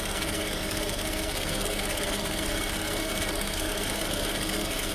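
Jack F4 direct-drive industrial lockstitch sewing machine running steadily, stitching denim at its shortest stitch-length setting.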